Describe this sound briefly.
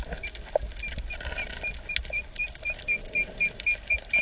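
Underwater sound heard with the microphone submerged.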